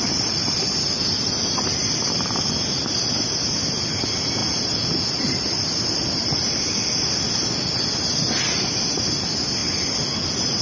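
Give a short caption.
Night insects trilling steadily in a high band.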